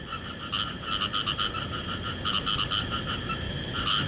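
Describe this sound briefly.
A chorus of frogs calling: many repeated, pulsed croaks overlapping.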